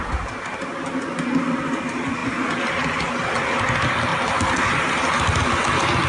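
Bachmann OO gauge Class 150 model diesel multiple unit running along model railway track, its motor and wheels growing louder as it approaches, with sharp clicking from the wheels over the track in the last couple of seconds as it passes close by.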